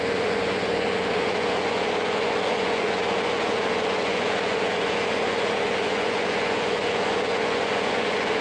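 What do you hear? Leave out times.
Diesel locomotive hauling a train of open wagons.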